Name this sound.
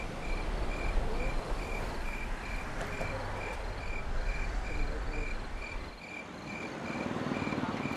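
cricket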